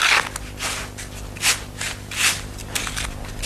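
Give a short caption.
Hands digging and scraping in sand.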